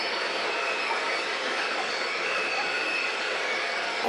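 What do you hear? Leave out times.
Gas leaf blower running steadily with a high whine.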